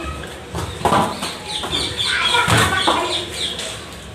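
Birds calling in short falling chirps in the background, with two sharp knocks about a second in and nearly three seconds in.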